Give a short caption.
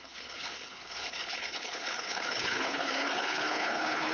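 HP VT21 four-stroke model aircraft engine with a rotary valve in the head, running as the plane rolls past on the runway after touching down. It grows louder.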